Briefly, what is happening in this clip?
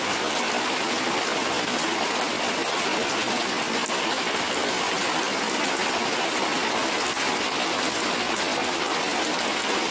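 Steady heavy rain, with many scattered sharp ticks of drops striking clear plastic sheeting as water streams down it.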